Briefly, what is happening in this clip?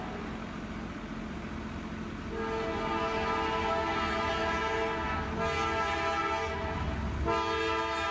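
Freight train locomotive's air horn sounding a chord in about five long blasts as it approaches a grade crossing.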